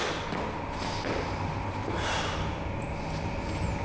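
A 90 kg barbell is lifted off a bench-press rack and lowered, giving three light knocks and clanks of bar and plates over a steady low hum.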